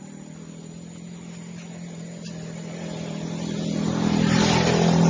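A vehicle engine hums steadily at a constant pitch. It grows much louder from about three seconds in, as if coming closer.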